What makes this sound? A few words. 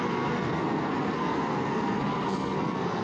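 fire engine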